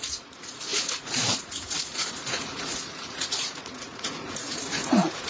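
Irregular rustling and light clicks of garments being handled, with no steady rhythm.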